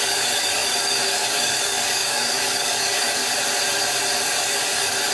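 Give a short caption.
Toilet tank refilling after a flush: a steady hiss of water running through the fill valve.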